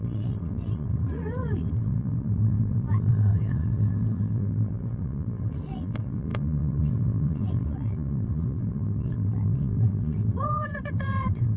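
Road and engine noise inside a moving car's cabin: a steady low rumble that runs throughout. A few short bits of voice come over it, near the start, around one and a half seconds in, and again near the end.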